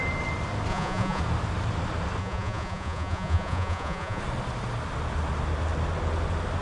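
Steady low outdoor rumble of street ambience. A thin high tone runs at the start and stops under a second in.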